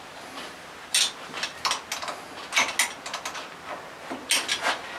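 Steel spanner clicking against the nuts on a lathe chuck's mounting studs as they are nipped up tight, a series of sharp metal clicks and taps at irregular intervals.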